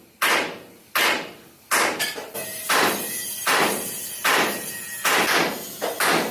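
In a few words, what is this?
hammer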